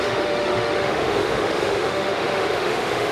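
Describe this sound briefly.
Engine of a 1995 Dixon 3304 zero-turn riding mower running steadily as the mower drives off and comes back, on its rebuilt friction-drive transaxle.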